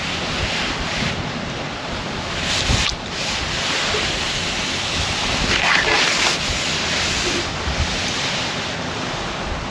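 Wind buffeting the microphone, a steady rushing noise, with two brief louder rushes about three and six seconds in.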